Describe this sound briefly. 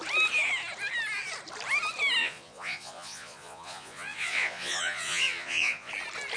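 Three animal sounds in turn.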